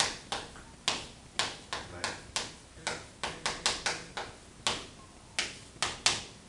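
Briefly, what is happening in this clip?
Chalk on a chalkboard writing out an equation.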